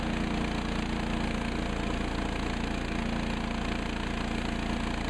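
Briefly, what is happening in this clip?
Woodland Mills HM130MAX portable bandsaw mill's gas engine running steadily.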